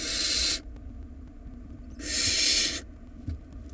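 Barn owl nestlings giving two harsh, hissing calls, each just under a second long: one right at the start and another about two seconds later.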